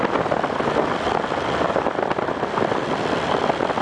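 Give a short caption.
Honda CB1300 motorcycle's inline-four engine running under way, its revs rising a few times as it pulls out of bends. Heavy wind rush on the handlebar-mounted microphone runs over it.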